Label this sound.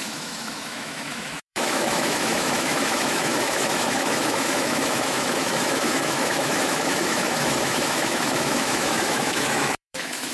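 stream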